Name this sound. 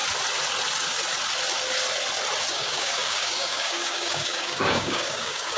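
cooking liquid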